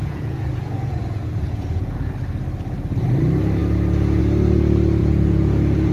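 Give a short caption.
Motorcycle engine running while riding along a street.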